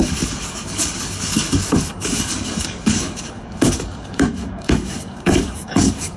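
A series of about ten sharp knocks at irregular intervals, the loudest coming in the second half.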